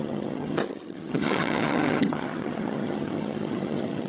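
2-inch consumer super finale cake firing: two sharp bangs about a second and a half apart, with a third at the very end, over a continuous rushing noise.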